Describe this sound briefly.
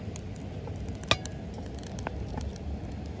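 Wood fire crackling with scattered small pops over a steady low rumble.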